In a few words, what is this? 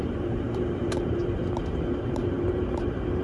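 clicks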